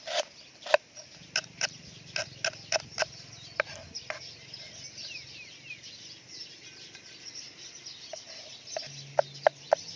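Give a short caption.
Cleaver chopping on a wooden chopping board: sharp knocks as lemongrass is sliced.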